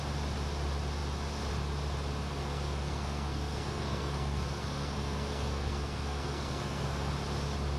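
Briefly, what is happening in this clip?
Single-engine light aircraft's piston engine and propeller droning steadily in flight, heard from inside the cabin.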